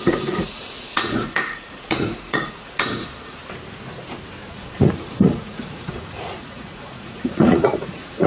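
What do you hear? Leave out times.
Parts of a small water-turbine generator knocking and clinking together as it is reassembled: scattered taps and clinks.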